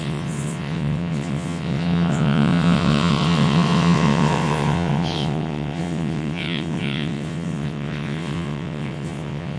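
A motor vehicle passing: a low steady hum with a swell of road noise that rises to a peak about three and a half seconds in, then fades as its pitch falls. A few short high-pitched chirps sound in the second half.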